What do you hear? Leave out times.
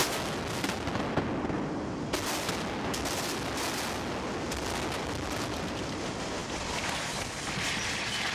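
Explosive building demolition.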